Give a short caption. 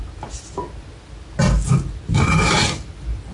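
A cooking utensil scraping and scooping fried rice into a bowl.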